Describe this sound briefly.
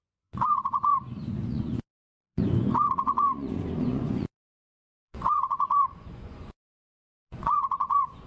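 Female zebra dove cooing: runs of short, rapidly repeated coo notes.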